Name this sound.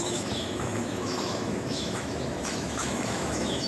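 bird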